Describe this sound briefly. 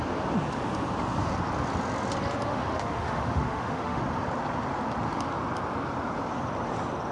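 Steady road traffic noise: motor vehicles running along a busy road, an even rush with a few faint clicks.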